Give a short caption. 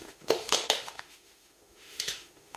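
Plastic bag of dry cat food crinkling and rustling, in three main bursts with smaller rustles between, as it is handled to feed a cat.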